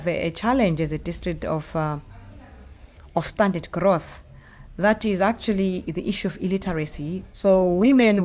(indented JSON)
{
  "title": "The DA's Office, Binga, Zimbabwe - There's a purpose for me being here...",
  "date": "2016-05-31 15:05:00",
  "description": "Mrs. Lydia Banda Ndeti, the District Administrator for Binga, gives us detailed insights in to the daily lives and situations of the rural women in this remote part of the country. As a widow and single mother, she compassionately feels for the women and girls in her district and encourage women to support each other.",
  "latitude": "-17.62",
  "longitude": "27.34",
  "altitude": "628",
  "timezone": "Africa/Harare"
}